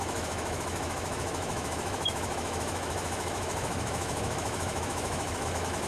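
Steady low hum with an even background hiss, and one short sharp click about two seconds in.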